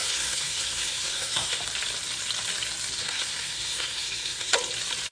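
Cooked bone-in chicken thighs sizzling in hot oil in a skillet as they are lifted out with tongs: a steady frying hiss with a few light clicks. It cuts off abruptly near the end.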